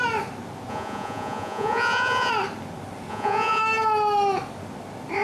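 Domestic cat meowing four times, each meow drawn out for about a second. The last meow is the loudest and rises then falls in pitch. He is meowing with a just-caught toy held in his mouth.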